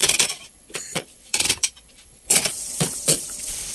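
A metal whisk and a stainless steel saucepan of béchamel knocking together in a few faint, irregular clicks and taps.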